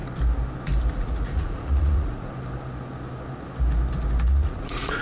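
Computer keyboard typing: scattered, irregular keystrokes, with a few low thumps underneath.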